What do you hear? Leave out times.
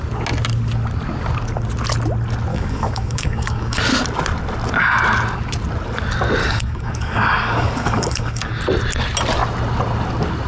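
Scattered clicks, snips and cracks of scissors cutting a live crab's shell for tautog bait, over a steady low hum.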